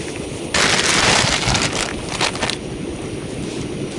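Heavy rain falling steadily. Just under a second in there is a sudden loud rush of hiss lasting about a second, followed by a few short crackles.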